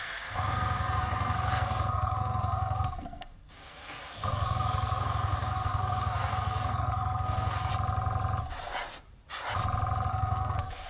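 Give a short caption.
Airbrush compressor running with a steady hum.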